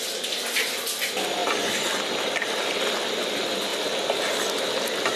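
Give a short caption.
Spiced yoghurt gravy boiling in a pan, a steady bubbling hiss.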